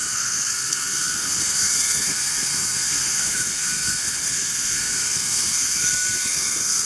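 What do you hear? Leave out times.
Racing kart engine at full race pace, its pitch dropping into the corners and climbing again out of them, several times over, with a steady high hiss over it.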